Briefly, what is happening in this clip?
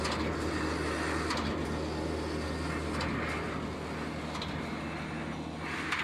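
Automatic wire straightening and cutting machine running: a steady motor hum under the rushing noise of wire feeding through the straightening rollers.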